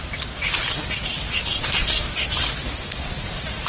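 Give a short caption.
Outdoor riverbank ambience: a steady low rumble under a constant high-pitched buzz that pulses regularly.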